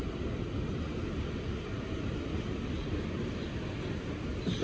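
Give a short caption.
Bombardier R142 subway car running on the track, heard from inside the car: a steady low rumble of wheels on rail with a light clickety-clack.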